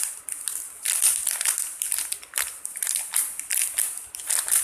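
Clear plastic packaging bag around a squishy toy crinkling as it is handled, in irregular clusters of short crackles.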